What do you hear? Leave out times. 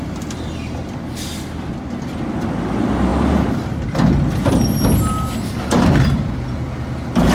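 Front-loading garbage truck with a Curotto-Can carry can: diesel engine running while the arm works the can, with repeated metal bangs and clanks.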